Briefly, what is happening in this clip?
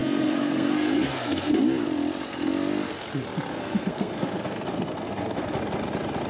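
Two-stroke KTM 300 EXC enduro motorcycle engine running at low speed over rough trail, heard from the rider's helmet.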